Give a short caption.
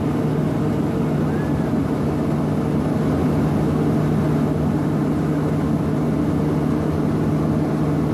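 Cabin drone of a LET L-410 Turbolet's twin turboprop engines and propellers on approach, a steady low hum.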